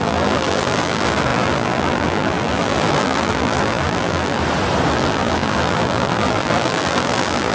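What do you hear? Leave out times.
Sea waves breaking and washing up a sandy beach.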